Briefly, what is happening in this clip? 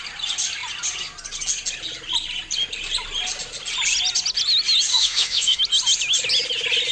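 A flock of budgerigars chattering and warbling together: many overlapping quick chirps and trills at once, unbroken throughout.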